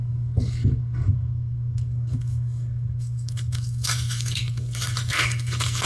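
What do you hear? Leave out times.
Dry papery skin of a red onion being peeled and torn off by hand, in several crackling stretches, with scattered sharp knocks on a wooden chopping block.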